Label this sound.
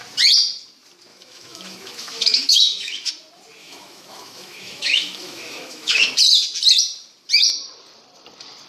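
parrot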